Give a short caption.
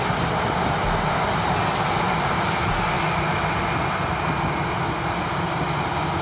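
Jet engines of an Airbus A320 at taxi power, a steady rumble and hiss.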